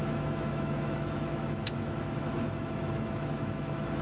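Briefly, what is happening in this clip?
Diesel engines of farm machinery running steadily, the sound changing abruptly several times as one machine gives way to another.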